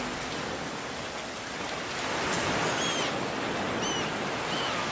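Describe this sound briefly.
Steady rushing water noise.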